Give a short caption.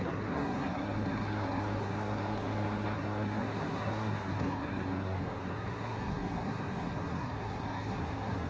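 Small air-cooled gas engine of a mud motor running under way, pushing an aluminum jon boat through shallow marsh water.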